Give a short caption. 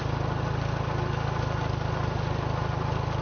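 Farmall 140 tractor's four-cylinder gasoline engine running steadily, heard loud and close from the seat just behind its upright muffler and exhaust stack as the tractor moves along the corn rows.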